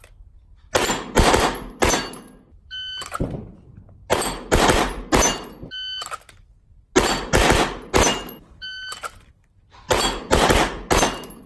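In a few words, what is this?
pistol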